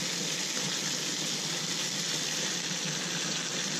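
Trout fillets frying in a pan of bubbling fat, a steady sizzle.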